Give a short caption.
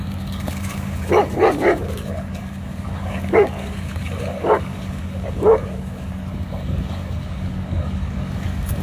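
Several dogs barking and yipping in short, scattered calls as they chase and wrestle each other in play.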